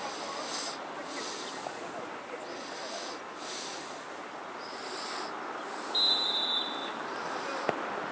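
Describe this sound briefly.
Outdoor football match ambience.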